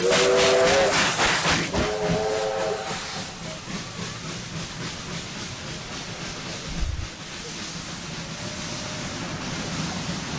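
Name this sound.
steam locomotive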